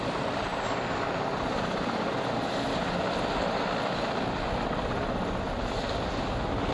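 Mil Mi-8-family transport helicopter's turbine engine running steadily on the ground, a continuous even rushing noise.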